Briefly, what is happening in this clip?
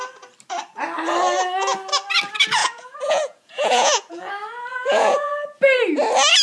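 Baby laughing in repeated bursts, with drawn-out vocal sounds that glide up and down in pitch between the laughs.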